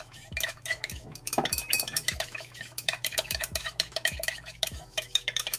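A stirrer clinking quickly and unevenly against the inside of a glass beaker as a watery solution is stirred, many light ringing taps a second.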